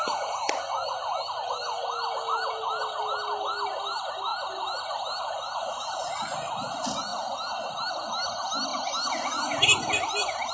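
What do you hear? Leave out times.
Emergency vehicle sirens from a convoy of ambulances and rescue trucks, sounding together in a fast yelp that sweeps rapidly up and down in pitch.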